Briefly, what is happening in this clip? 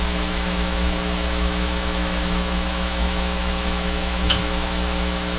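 Steady electrical mains hum in the wildlife camera's audio feed: a stack of unchanging low tones with no break. A single faint click comes late on.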